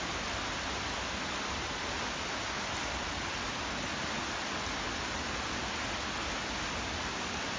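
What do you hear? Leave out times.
Steady, even rush of a large waterfall and the rapids below it: falling and tumbling water with no breaks.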